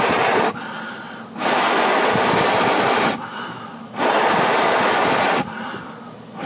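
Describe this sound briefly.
A person blowing hard on glowing charcoal in long puffs of rushing air, about eleven of them with short breaths between, to fan the coals alight.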